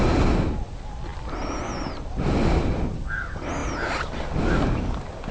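Wind gusting on the microphone, with a faint high bird call that repeats about every two seconds.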